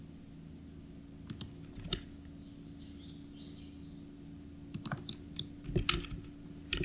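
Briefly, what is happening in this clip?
Computer keyboard keys and mouse buttons clicking in scattered clusters of a few presses each, over a faint steady low hum.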